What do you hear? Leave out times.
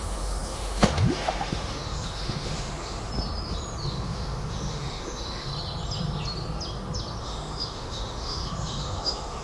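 Woodland birds chirping and singing busily throughout.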